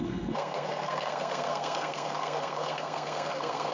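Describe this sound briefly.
Electric meat grinder running steadily, its auger churning ball fragments into powder with a mechanical rattle.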